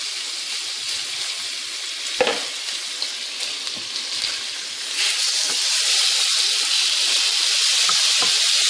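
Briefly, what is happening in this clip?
Cubed raw chicken sizzling as it goes into hot olive oil in a nonstick skillet and is stirred with a wooden spoon.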